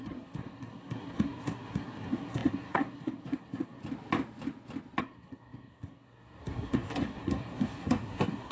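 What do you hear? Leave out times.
Jeon (Korean battered vegetable pancakes) frying in oil in pans, a steady sizzle.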